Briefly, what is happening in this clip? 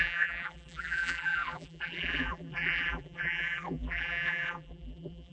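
Coon dog barking treed at a raccoon up in the tree: about seven loud barks in quick succession, each with a falling tail.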